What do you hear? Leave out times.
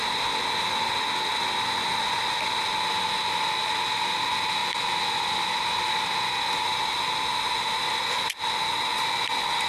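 Steady hiss with a faint constant tone, broken by a few sharp isolated clicks.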